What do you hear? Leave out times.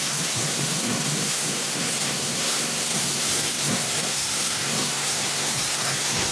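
Kranzle K7 pressure washer lance spraying a steady jet of water, hissing as it rinses snow foam off a car's bodywork.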